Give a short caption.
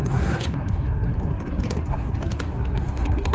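Handling noise from a leather sling bag: faint rasps and small clicks as its metal zipper is pulled open, over a steady low background hum.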